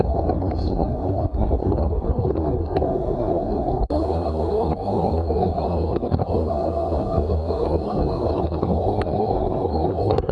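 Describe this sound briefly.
Wind rushing over an action camera's microphone on a moving road bike: a steady low rumble mixed with tyre and road noise, with a few faint ticks from bumps.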